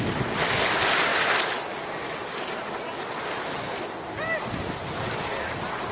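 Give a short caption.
Waterfall Geyser erupting: a steady rush of splashing, surging hot water, mixed with wind buffeting the microphone.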